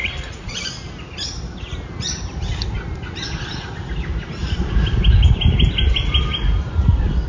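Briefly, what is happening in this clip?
Birds calling in open bush.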